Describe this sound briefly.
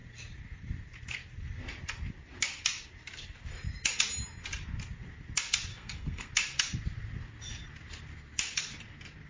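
Click-type torque wrench clicking again and again as the main bearing cap bolts of a Mitsubishi 4D33 diesel block are tightened on the final 75 ft-lb pass.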